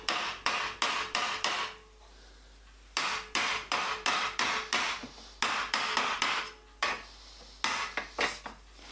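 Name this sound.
mallet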